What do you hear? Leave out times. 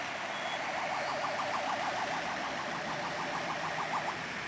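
Tram running along its line, heard from inside: a steady rushing noise of wheels and passing traffic.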